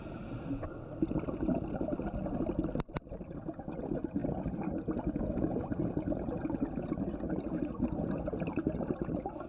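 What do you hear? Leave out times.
Water gurgling and churning without a break.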